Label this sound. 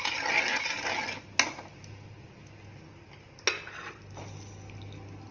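spoon and pan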